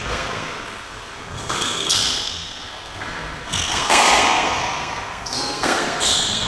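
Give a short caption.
Squash rally.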